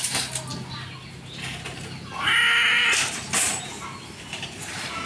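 Caged leopard cat giving one short, breathy hiss about halfway through, followed by a brief sharp sound.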